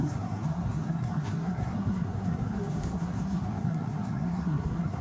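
Steady low rumble of a pot of water at a rolling boil on an induction hob, as spaghetti is pushed down into it.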